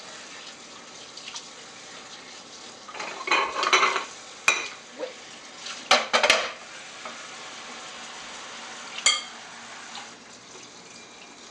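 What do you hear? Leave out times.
Ceramic plates and cutlery clattering during washing-up at a kitchen sink: a string of separate clanks and knocks.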